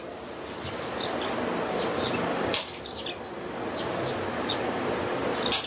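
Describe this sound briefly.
Birds chirping outside.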